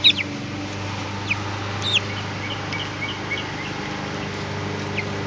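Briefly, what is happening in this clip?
Young chicks peeping.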